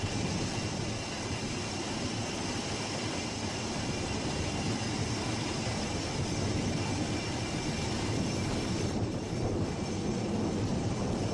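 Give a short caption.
Grumman C-2 Greyhound's two Allison T56 turboprop engines running at high power while the aircraft is held on the carrier catapult before launch: a steady loud roar with high-pitched whining tones.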